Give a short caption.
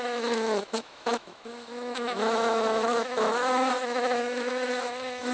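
Honeybees buzzing in flight close to the microphone.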